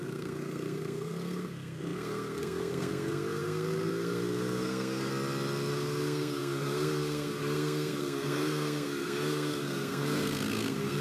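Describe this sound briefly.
Dirt bike engine heard from on the bike while riding.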